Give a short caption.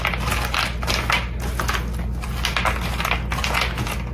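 Kitchen tongs with silicone tips tossing raw steak chunks, mushrooms, onion and frozen green beans coated in olive oil on a metal sheet pan: irregular soft clicks, scrapes and rustles as the pieces are turned over.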